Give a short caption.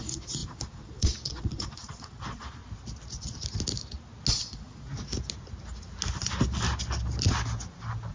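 Small plastic transforming toy figure being handled and folded: its parts click and scrape against each other, with several sharp clicks spread through and soft rubbing between.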